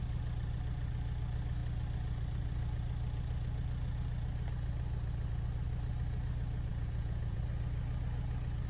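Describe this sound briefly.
2018 Mercedes-Benz C300's turbocharged 2.0-litre four-cylinder cold-starting at about −29 °C, heard from behind at the exhausts.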